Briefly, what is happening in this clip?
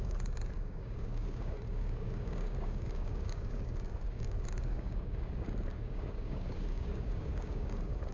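Steady wind rumble on a handlebar-mounted camera's microphone while a cargo bike is ridden along a road, with road and traffic noise underneath.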